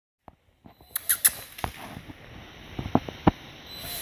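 Light, scattered taps, scrabbling and a few sharper knocks of a kitten's paws and a toy on a hardwood floor during play.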